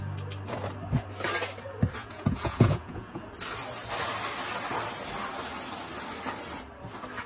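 Asari clam shells clicking and clattering as they are dropped into a metal colander. Then a kitchen faucet sprays water onto them in a steady hiss for about three seconds and cuts off, and is followed by a rapid run of small clicks as the shells are rubbed together to wash them.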